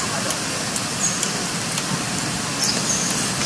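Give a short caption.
Outdoor ambience.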